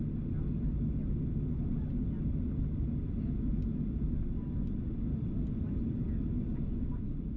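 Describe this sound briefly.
Cabin noise inside a Boeing 737-900 taxiing after landing: a steady low rumble from the CFM56 engines at taxi thrust.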